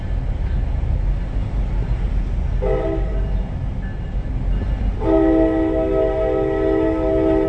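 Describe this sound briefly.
An NJ Transit commuter train sounds its multi-tone horn for a grade crossing.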